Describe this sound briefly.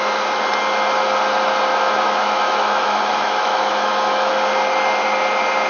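Steady whirring of cooling fans.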